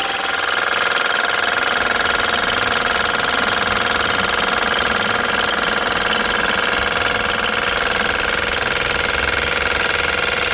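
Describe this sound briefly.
Mamod SE2a toy stationary steam engine running at speed.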